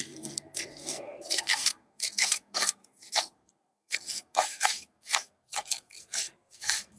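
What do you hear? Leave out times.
Thin steel pointing trowel scraping lime mortar off a hand board and pressing it into brick joints: a run of short, quick scrapes.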